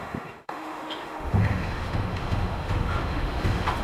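Horse hooves clip-clopping in a steady rhythm, starting about a second in.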